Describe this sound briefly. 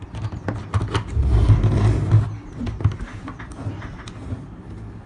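Irregular hard plastic clicks and knocks from a toy excavator and interlocking plastic building blocks being handled and set down on a wooden table.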